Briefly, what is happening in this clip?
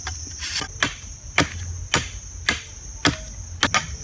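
Machete chopping into branches and wood.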